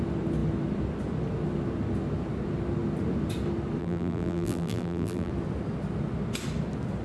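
Steady rumble inside a TriMet MAX light rail car rolling at low speed, with a steady hum that fades out about five and a half seconds in. About eight sharp clicks come in the second half.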